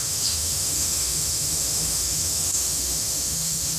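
Steady hiss of a lit gas stove burner heating a pan of oil, with a faint low hum and one small click a little past halfway.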